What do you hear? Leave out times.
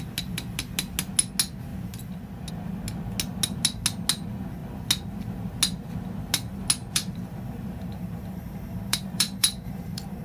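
Hand hammer striking red-hot steel on an anvil, bending over the split prongs of a forged finial: runs of quick, ringing blows with short pauses between, over a steady low hum.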